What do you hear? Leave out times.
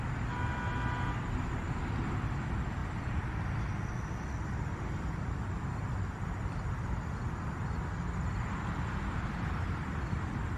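Steady outdoor rumble of distant road traffic.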